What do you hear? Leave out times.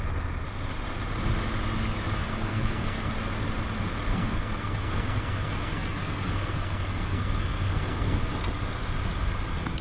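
BMW F750GS's parallel-twin engine running steadily while riding on a gravel road.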